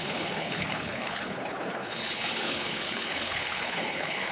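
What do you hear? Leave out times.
Wood lathe turning a wooden blank while a hand-held gouge cuts into its spinning face, hollowing the cavity of a wooden glassblowing mould: a continuous scraping, shaving cut with wood chips flying off.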